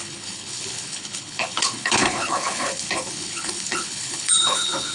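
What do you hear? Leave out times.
Chopped garlic frying in melted margarine, sizzling in a frying pan while a wooden spatula stirs and scrapes, tapping the pan in irregular clicks.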